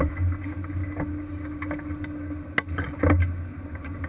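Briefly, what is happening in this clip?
Crab fishing boat's engine and deck machinery running with a steady low hum and a steady higher tone, with several sharp knocks and clanks scattered throughout.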